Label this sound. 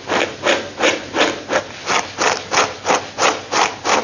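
grooming brush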